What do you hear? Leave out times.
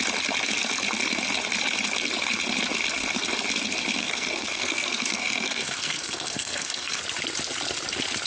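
Water running and splashing in long stretches that start and stop abruptly.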